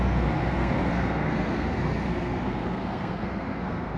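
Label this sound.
traffic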